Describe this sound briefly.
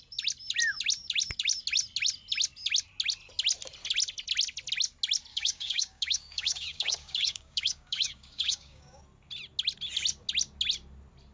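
Bar-winged prinia (ciblek) singing.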